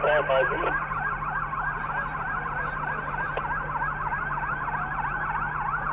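A siren sounding a fast yelp, its pitch sweeping rapidly up and down about five times a second without a break. A short voice is heard briefly about half a second in.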